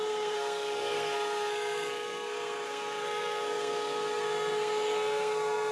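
Benchtop thickness planer (a Delta with a three-knife cutterhead) running with a loud, steady high whine while planing a board. Its pitch sags a little just at the start as the board takes the cut, then holds.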